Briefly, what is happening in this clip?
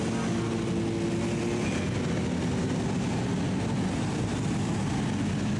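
Many motorcycle engines running together as a large column of motorbikes rides past, a dense steady rumble.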